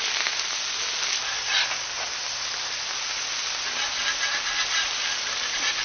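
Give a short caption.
80/20 ground-beef smash burger patties sizzling steadily on a hot Blackstone flat-top steel griddle. A few sharp clicks and scrapes come from a metal spatula on the steel as the patties are turned.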